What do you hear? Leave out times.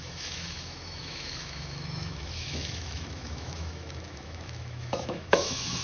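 Dosa batter sizzling faintly on a hot nonstick pan as it is spread with a ladle.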